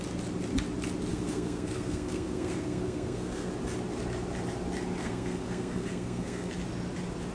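Kitchen knife cutting lengthwise through a zucchini on a cutting board: faint cutting and scraping strokes, with a small knock about half a second in, over a steady low hum.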